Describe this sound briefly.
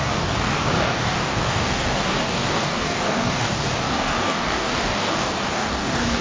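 Steady rush of water pouring and splashing from a water-park play structure's sprays and cascades onto shallow water.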